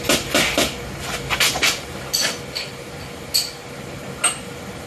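Irregular light clicks and metallic taps from a front axle's steering knuckle and hub being turned and handled by hand. They come quickly over the first two seconds, then a few single ones with a brief ring, the last about four and a half seconds in.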